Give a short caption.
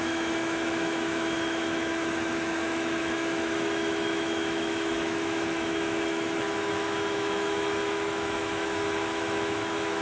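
Makita router on a Onefinity CNC machine running steadily while it cuts grid lines into the spoil board, with a shop vacuum drawing dust through the hose at the same time. A constant whine over a steady hiss.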